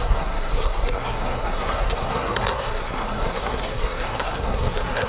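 Steady rain falling: an even hiss with scattered sharp ticks.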